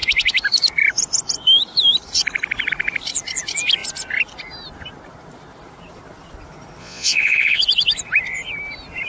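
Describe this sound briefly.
Common nightingale singing.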